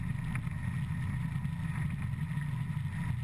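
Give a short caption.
Steady, loud rumble of the ČSD class 475.1 steam locomotive's driving wheels and running gear on the rails, heard close up while it runs at speed.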